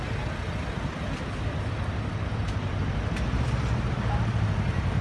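Lamborghini Urus's twin-turbo V8 idling in stop-start traffic, a low steady rumble that grows louder toward the end, over general street traffic.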